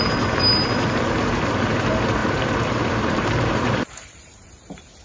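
Thick red sauce of a webfoot-octopus stir-fry bubbling and spitting in a pan on a gas burner, a dense crackle that cuts off suddenly near the end; then a couple of faint taps.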